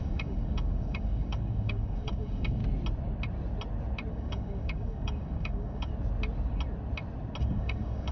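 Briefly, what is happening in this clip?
Car cabin: the turn-signal indicator ticking steadily over the low rumble of the engine and tyres.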